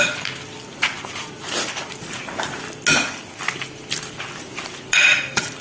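Large spoon stirring and scraping a moist grated-coconut and spice mixture in a bowl. Two sharp clinks of the spoon against the bowl come about three and five seconds in, the second louder and ringing briefly.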